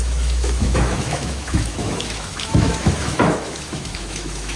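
Rain and dripping water under a steady low rumble, with several knocks and clatters of debris being handled, loudest about three seconds in.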